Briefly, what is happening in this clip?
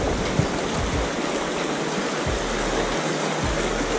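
Steady rush of a small, fast trout stream running over rocks close to the microphone.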